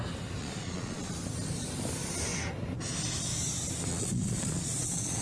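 Felt-tip marker drawing on a whiteboard: two long, faint, hissing strokes with a short break about three seconds in.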